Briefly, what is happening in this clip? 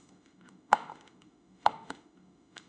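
Diamond-painting drill pen tapping as it picks up resin drills and presses them onto the sticky canvas: three sharp taps with fainter clicks between.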